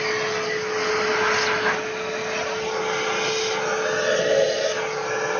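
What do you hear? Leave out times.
Milwaukee M18 cordless shop vacuum running with a steady motor whine, its hose nozzle sucking debris out of an engine's open intake ports and valley, the hiss of the airflow shifting as the nozzle moves.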